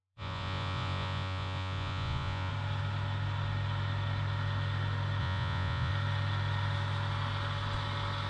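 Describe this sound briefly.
Vacuum pump running steadily under a resin-infusion bag, giving a constant low hum.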